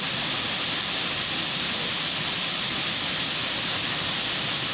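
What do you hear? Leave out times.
White-water rapids of a rocky stream rushing over and around boulders: a steady, unbroken rush of water.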